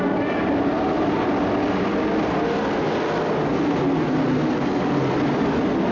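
Several dirt-track racing trucks' engines running hard around the oval together, their pitch rising and falling as they accelerate and pass.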